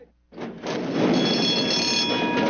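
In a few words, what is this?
starting gate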